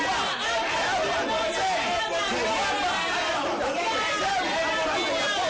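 A man and a woman praying aloud at the same time, their loud voices overlapping without a pause.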